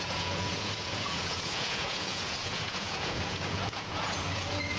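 Wood-framed building section collapsing as an excavator tears into it: a continuous crashing and rumbling of timber and debris coming down, over the steady hum of the excavator's diesel engine.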